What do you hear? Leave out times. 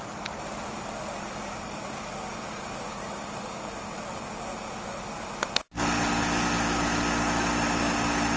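A large engine running steadily at constant speed, loud and close: a fire engine driving its pump to feed the hose lines.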